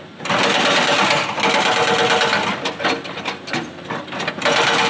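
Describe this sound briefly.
Excavator-mounted hydraulic rock breaker on a Cat 320D hammering its chisel into boulders.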